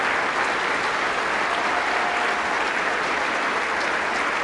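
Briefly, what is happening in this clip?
A large crowd of lawmakers applauding.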